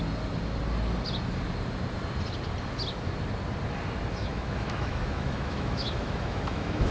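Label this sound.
house sparrow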